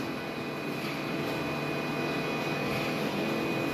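Tsugami Mori BS18 III automatic lathe running: a steady mechanical drone with a thin, constant high whine.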